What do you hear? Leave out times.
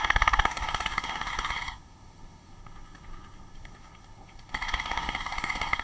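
Electric gel blaster firing on full auto in two bursts.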